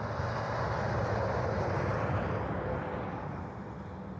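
A tanker semi-truck passes by. Its engine and tyre noise swells to a peak between one and two seconds in, then fades away.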